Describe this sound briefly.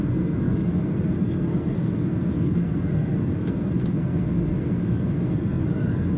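Steady low roar of a Boeing 737-800 in flight, heard from inside the passenger cabin: its CFM56 turbofan engines and the air rushing past the fuselage make one even rumble that does not change.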